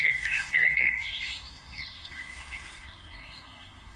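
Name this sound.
bird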